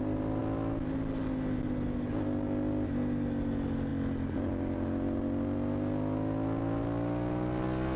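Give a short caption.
CFMOTO 450NK's 270° parallel-twin engine through an SC Project dual aftermarket exhaust, ridden through the gears.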